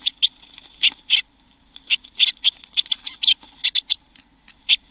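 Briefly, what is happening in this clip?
Blue tit nestlings close to fledging, calling from inside a wooden nest box: rapid, high-pitched chirping in bursts.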